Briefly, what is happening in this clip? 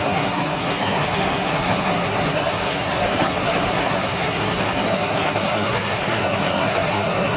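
John Deere 5075E tractor's diesel engine running steadily under load while driving a rear-mounted rotary tiller (rotavator) through the soil.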